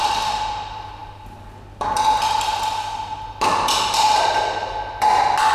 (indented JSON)
{
  "title": "Rijeka, Riteh.uniri, DIN, Cofffe Reverb Room",
  "date": "2011-05-24 20:18:00",
  "latitude": "45.34",
  "longitude": "14.43",
  "altitude": "77",
  "timezone": "CET"
}